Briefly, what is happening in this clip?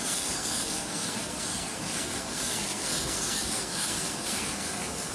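Writing on a board: soft scratching and rubbing strokes over a steady room hiss.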